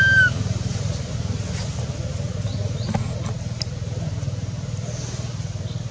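Baby long-tailed macaque giving one short, high-pitched squeal that rises and falls, about half a second long, just after the start. A low steady rumble runs underneath, with a few faint clicks.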